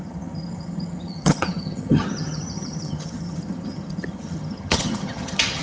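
A single sharp crack of a catapult (slingshot) being shot up into the trees about one and a half seconds in, followed by faint knocks. Near the end come two more short, sharp knocks.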